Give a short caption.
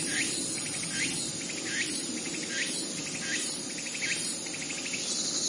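Insects chirping outdoors.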